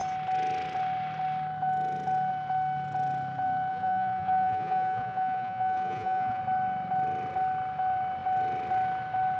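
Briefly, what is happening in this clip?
Railway level-crossing warning bell sounding.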